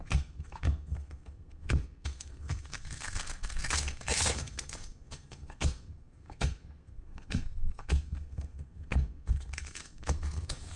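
2013 Topps Finest chrome football cards being flipped through by hand: a string of sharp clicks and snaps as each stiff card is slid off the stack. Stretches of crinkling plastic pack wrapper come in between, the longest near the end.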